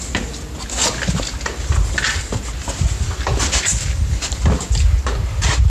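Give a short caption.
Footsteps on cave rock.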